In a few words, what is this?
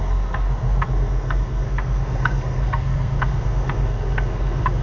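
truck indicator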